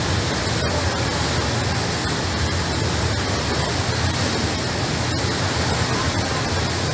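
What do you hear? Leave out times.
Steady, loud rush of a fast boat's churning white wake water, with a low steady drone underneath.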